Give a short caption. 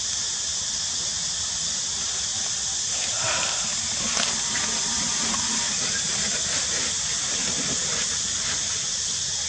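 Steady high-pitched drone of a chorus of insects, unbroken and even.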